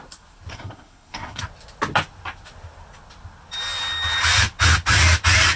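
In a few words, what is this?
drill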